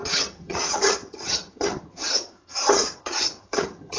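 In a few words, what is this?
spatula scraping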